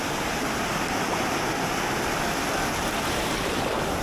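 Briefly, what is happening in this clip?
Sea surf washing steadily on the shore.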